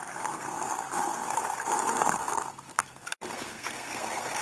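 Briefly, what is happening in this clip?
Skateboard wheels rolling on concrete, swelling and fading as the board passes.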